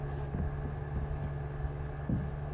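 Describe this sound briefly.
Boat motor running with a steady hum.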